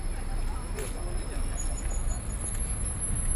Zhangyang, Shanghai - Noon time
Noon time, in the Street, Walking through a variety of shops, Road traffic light slogan sounds, Traffic Sound, Binaural recording, Zoom H6+ Soundman OKM II
21 November 2013, 12:13